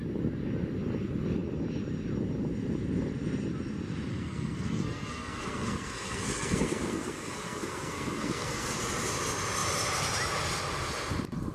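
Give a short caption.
Boeing 737 jet engines on final approach and landing, over a constant low rumble.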